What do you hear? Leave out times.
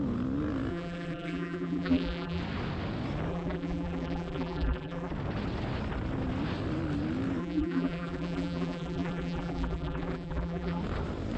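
Motocross bike engine under race throttle, its pitch rising and falling again and again as the rider accelerates, shifts and backs off.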